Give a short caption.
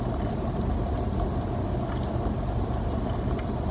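Steady low hum inside a car's cabin, with faint soft clicks of someone chewing food.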